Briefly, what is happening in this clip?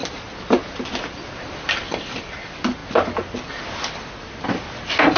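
A series of short, irregular clicks and knocks, about a dozen.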